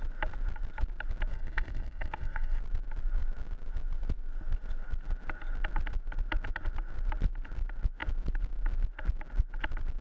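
Mountain bike ridden fast over a dirt singletrack, rattling and clattering with dense, irregular clicks and knocks over a constant heavy low rumble.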